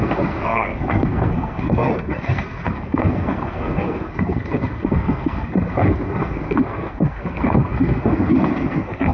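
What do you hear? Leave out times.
Paddling an open boat at sea: paddle strokes splashing and irregular knocks against the boat's side, with wind on the microphone.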